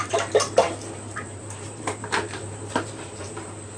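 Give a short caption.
Cooking oil poured from a bottle into an empty stainless-steel karahi.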